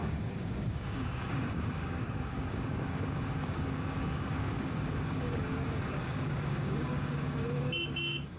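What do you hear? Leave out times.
Steady engine and road noise from moving vehicles.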